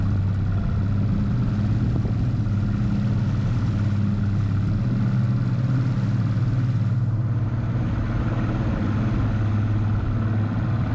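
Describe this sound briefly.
Mercury Optimax 200 HP outboard, a V6 two-stroke, running steadily at cruising speed as the bass boat planes across the lake, with a continuous rush of wind and water.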